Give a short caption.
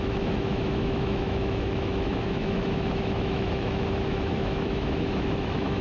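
Motorcycle engine running at a steady high cruise, one unbroken engine note holding its pitch, under a constant rush of wind over the microphone.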